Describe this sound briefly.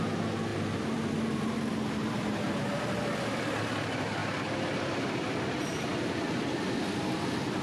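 Diesel engines of big farm tractors running as they drive past one after another, a JCB Fastrac first and later a John Deere and a New Holland.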